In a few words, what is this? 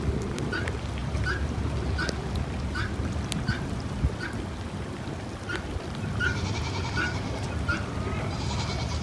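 animal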